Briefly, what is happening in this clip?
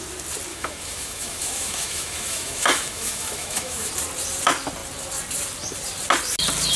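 A hand peeler stripping the skin off a green papaya.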